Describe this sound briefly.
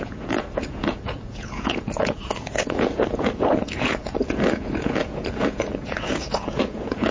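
Close-miked biting and chewing of chocolate-coated ice cream bars, the hard chocolate shell cracking and crunching with each bite.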